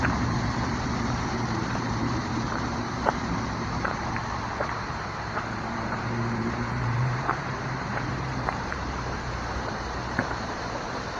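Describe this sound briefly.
Steady outdoor background of low rumble and hiss, with scattered light ticks and footsteps on a dirt path.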